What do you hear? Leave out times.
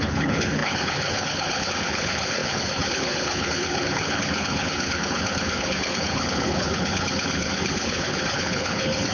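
Diesel engines of Komatsu PC200 hydraulic excavators running steadily as they dig.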